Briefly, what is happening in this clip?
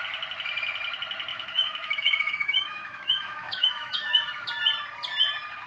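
Waterslager (Malinois) canary singing.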